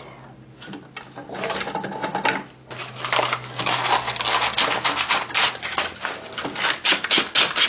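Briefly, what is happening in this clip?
Sandpaper rubbed by hand back and forth over a wooden part of an old hand brace: steady dry scratching of rough sanding.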